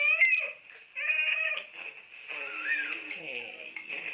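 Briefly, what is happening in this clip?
Babies squealing.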